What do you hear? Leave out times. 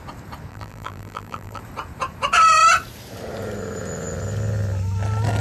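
Free-range chickens.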